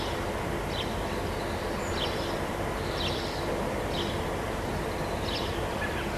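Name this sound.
birds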